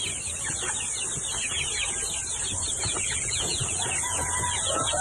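A flock of young chickens peeping and chirping without a break, many quick, falling peeps overlapping. A lower, longer call joins in about four seconds in.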